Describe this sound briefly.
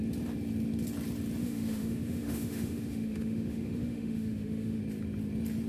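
Two-stroke chainsaw idling steadily, with a few faint clicks.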